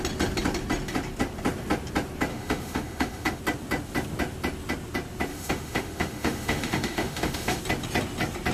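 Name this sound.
hydraulic breaker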